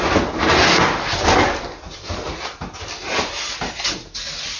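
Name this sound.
packaging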